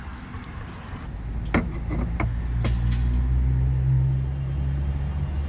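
Gasoline pouring from a gas can into a new fuel-water separator filter, stopping after about a second and a half. A few knocks and clicks follow as the filter is handled and fitted. Under them a low, steady engine hum comes up and holds.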